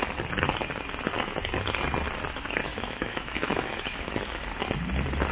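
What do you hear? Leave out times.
Steady rain falling, a dense pattering of drops.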